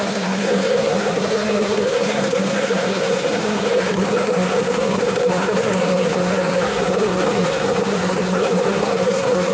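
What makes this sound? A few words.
spray gun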